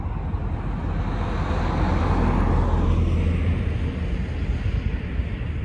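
A car passing on the road, its noise swelling to a peak about two to three seconds in and then fading, over a steady low rumble.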